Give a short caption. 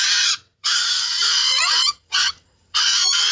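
Puppy squealing and yelping in about a dozen loud, high-pitched cries in quick succession, distress at being bathed.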